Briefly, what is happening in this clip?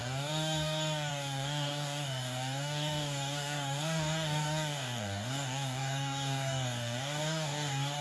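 Two-stroke chainsaw running at high revs while cutting into a tree trunk, its pitch sagging again and again as the chain bogs in the wood and picking back up between.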